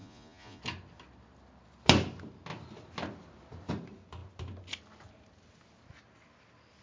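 Irregular knocks and clicks of hands handling hose and fittings against the back panel of a washing machine. One sharp, loud knock comes about two seconds in, and another strong one comes about a second and a half later.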